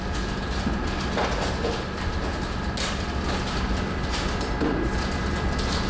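Shop room tone: a steady low hum and rumble, with scattered light clicks and knocks.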